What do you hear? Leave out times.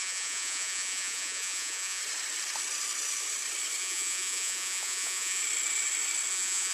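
Battery-powered TrackMaster Gordon toy engine running with a steady high motor whine while it and its long train of plastic coaches rattle over the plastic track.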